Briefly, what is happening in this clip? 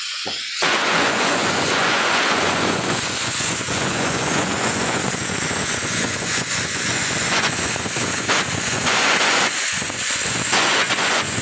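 Electric arc welding on steel plate: the arc gives off a loud, steady noise.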